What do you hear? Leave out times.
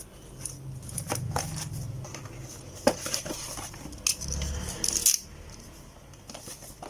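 Cardboard Beyblade toy box being handled and opened by hand.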